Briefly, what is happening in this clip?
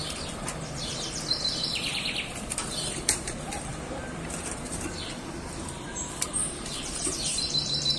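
Songbirds calling outdoors in short, rapid trilled phrases, repeated a few times.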